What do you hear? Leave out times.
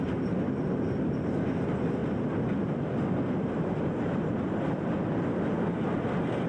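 Chicago L rapid-transit train running on the elevated structure, heard from aboard.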